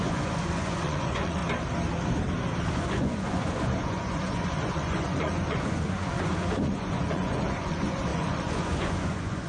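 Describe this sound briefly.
Hitachi EX300-1 crawler excavator's diesel engine running steadily.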